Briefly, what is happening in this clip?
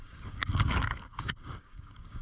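Snowshoe footsteps crunching through deep snow, with spruce branches brushing past the body-worn camera and a low rumble of wind on the microphone.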